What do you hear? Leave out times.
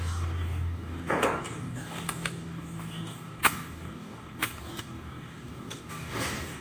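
Eating noodles with wooden chopsticks: scattered sharp clicks of the chopsticks against the plate.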